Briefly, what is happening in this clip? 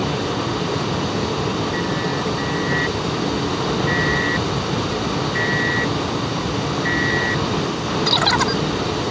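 Steady road and engine noise inside a moving car's cabin.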